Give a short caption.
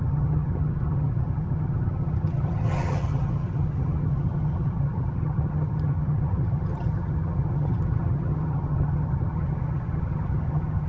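Car cabin noise while driving: a steady rumble of engine and tyres on the road.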